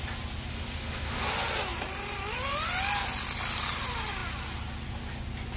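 Corded electric drill boring out a hole in a steel door-hinge plate to widen it. The motor runs with a steady low hum, and in the middle of the cut the bit squeals on the metal, rising and falling in pitch.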